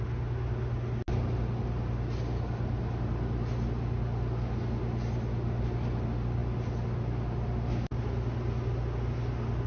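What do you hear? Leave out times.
Ship machinery running with a steady low drone that does not change, with a few faint knocks now and then.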